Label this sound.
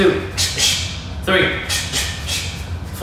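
breathing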